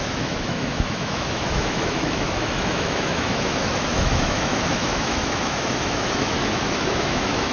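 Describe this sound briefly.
Rushing creek water pouring over rocks, a steady loud rush.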